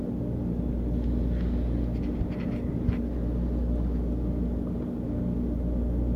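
Loud, steady low droning hum with several held bass tones layered over a deep rumble, which the resident takes for a bass-tone machine running in another apartment. A few faint clicks come about two to three seconds in.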